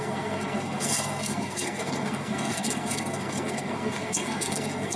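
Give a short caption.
Plastic bag and paper wrapper crinkling as a bread roll is handled in them, in several short bursts.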